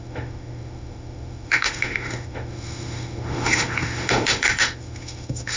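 Plastic paint cups and a stir stick clicking and clattering as they are handled and set down on the work table. There are a few clicks about one and a half seconds in, then a quicker run of sharper clicks a couple of seconds later.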